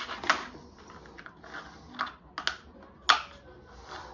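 Handling noise of a plastic fitting template and a vinyl floor plank being moved and set down on a vinyl floor: a handful of light clacks and taps among soft scuffs, the loudest clack a little over three seconds in.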